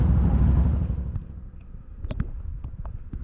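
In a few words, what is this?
vehicle engine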